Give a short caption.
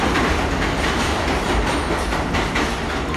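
R46 subway train approaching through the tunnel and running into the station.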